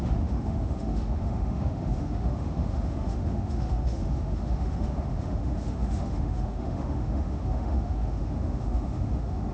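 Freight cars of a long Norfolk Southern mixed freight rolling slowly across a steel girder railroad bridge: a steady low rumble of wheels on rail, with a few faint high ticks.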